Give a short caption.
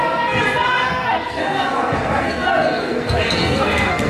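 A basketball bouncing on a hardwood gym floor, with shouting voices from players and the sideline echoing in a large hall.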